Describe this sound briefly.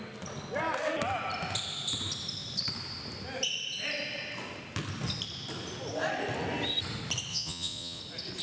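Basketball game sounds in a gymnasium: the ball bouncing on the hardwood court amid players' indistinct shouts and calls, echoing through the large hall.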